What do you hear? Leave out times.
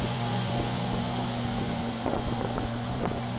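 A small motorboat's engine running at a steady speed, with wind on the microphone.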